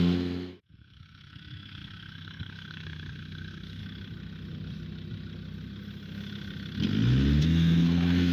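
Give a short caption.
Land Rover Discovery Td5's five-cylinder turbodiesel engine running off-road, the revs rising and falling in repeated surges as it climbs over rough ground.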